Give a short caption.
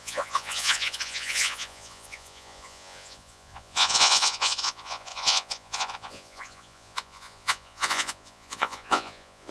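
Wet freshwater mussel shells and pearls being handled: irregular spells of water pouring and dripping, with a few sharp clicks of shell against shell or stone.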